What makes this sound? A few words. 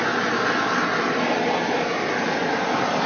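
torch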